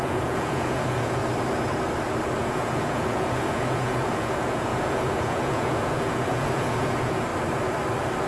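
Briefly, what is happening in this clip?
Steady cockpit noise of a Northrop F-5 fighter jet in flight: its twin jet engines and the air rushing past blend into one loud, unbroken noise with a low hum in it.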